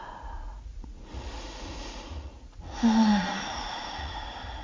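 A woman breathing slowly and audibly: a long breath in, then a sigh out with a bit of voice about three seconds in.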